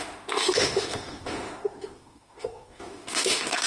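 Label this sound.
plastic bag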